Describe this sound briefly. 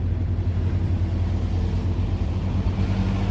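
Diesel engines of construction machinery idling at a road-works site, a steady low hum.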